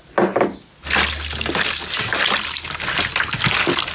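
Two brief sharp sounds about half a second in, then bare hands squishing and kneading raw duck livers in a stainless steel tray: a continuous wet squelching full of small clicks.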